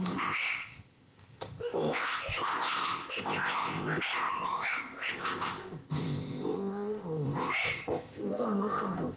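Several six-week-old German Shepherd puppies play-fighting: a dense, overlapping run of high yips, barks and growls, with a short lull about one and a half seconds in.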